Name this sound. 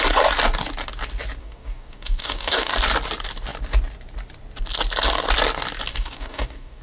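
foil wrapper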